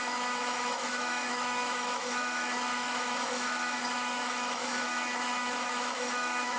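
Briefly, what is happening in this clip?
CNC router spindle running at a steady high speed, a constant whine, while its small end mill engraves lettering into MDF.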